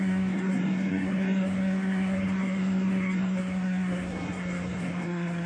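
Motor of a small fiberglass boat running steadily under way, with a low, even drone. Its pitch eases slightly lower from about two-thirds of the way through.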